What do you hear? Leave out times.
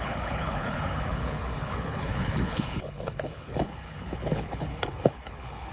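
Heavy diesel engines of a loaded log truck and a knuckleboom log loader running steadily, with a few sharp knocks along the way.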